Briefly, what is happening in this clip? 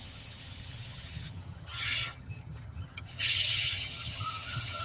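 Airbrush spraying paint in a steady hiss, cut off for short pauses as the trigger is let go.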